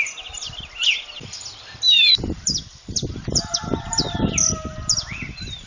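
A dense chorus of many small birds chirping in short, quick descending notes, with a low rumble and thumps underneath from about two and a half seconds in.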